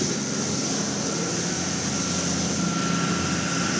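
Motorboat underway at speed: steady engine drone mixed with water rushing past the hull and wind noise on the microphone.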